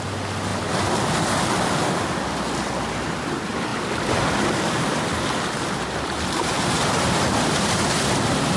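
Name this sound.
ocean waves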